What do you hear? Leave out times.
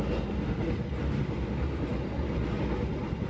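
Jayakarta Premium passenger train running at speed, heard from inside the carriage.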